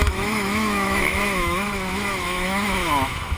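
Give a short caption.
Small two-stroke dirt bike engine running under throttle, its pitch wavering as the rider works the throttle.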